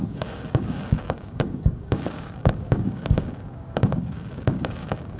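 Aerial firework shells bursting in quick succession: a rapid, uneven string of sharp bangs, several a second, with crackling between them.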